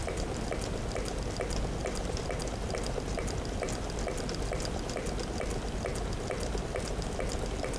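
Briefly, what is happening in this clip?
Meccano-built Stirling engine running steadily.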